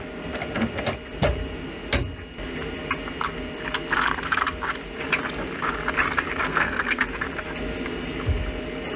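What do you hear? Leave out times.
Print-in-place articulated PETG slug, its plastic segments clicking and rattling against each other as it is bent and twisted by hand: irregular clicks over a steady faint hum.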